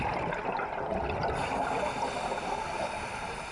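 Scuba diver exhaling through a regulator underwater: a long rush of crackling exhaust bubbles that eases off near the end.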